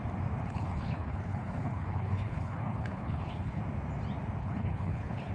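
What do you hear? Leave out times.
Steady low outdoor rumble, with faint short high chirps or ticks scattered through it.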